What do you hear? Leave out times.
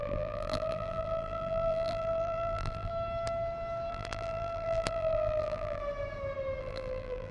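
Fire-department outdoor siren wailing.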